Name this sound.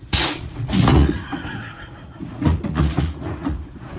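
dog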